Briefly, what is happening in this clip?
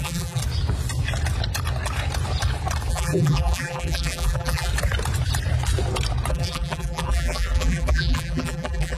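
Golden snub-nosed monkey chewing food close up: a fast, irregular run of wet clicks and smacks from its mouth, over a steady low rumble.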